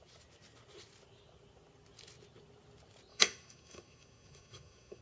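Light plastic clicks and rustles from hands working the plastic sensor on a Mercedes M276 engine's air intake, with one sharp click a little past halfway, the sensor snapping back into its housing.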